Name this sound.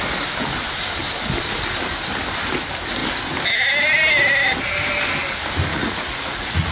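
sheep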